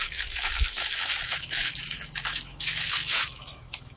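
Clear plastic packaging crinkling and crackling in irregular bursts as a small flexible tripod is pulled out of its bag. It is loudest a little after three seconds in.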